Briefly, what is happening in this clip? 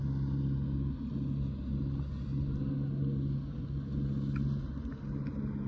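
An engine running steadily at low revs, a low droning hum.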